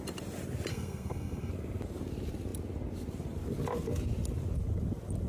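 Small plastic clicks and knocks from handling the RC excavator's battery hatch and a LiPo battery pack, with a sharper click about half a second in and the loudest one about three and a half seconds in, over a low steady rumble.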